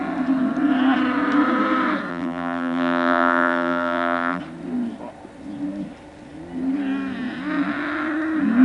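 Cattle lowing: long, wavering moos, one stretch over the first four and a half seconds and another from about seven seconds in.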